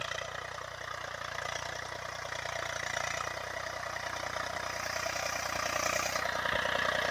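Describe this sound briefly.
Eicher 485 tractor's three-cylinder diesel engine running steadily while it pulls a tine cultivator through the soil.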